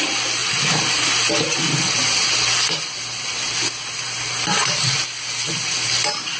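Minced pork, onion and eggs sizzling in a stainless-steel frying pan as a spatula stirs and breaks up the eggs, with a steady hiss and several sharp taps and scrapes of the spatula against the pan.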